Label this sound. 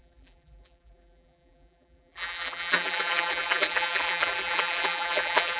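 gramophone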